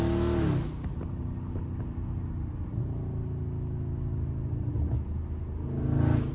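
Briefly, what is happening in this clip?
Dodge Charger Scat Pack's 392 HEMI V8 heard from inside the cabin, cruising with its catalytic converters removed (catless, not straight-piped), so the exhaust drone is loud.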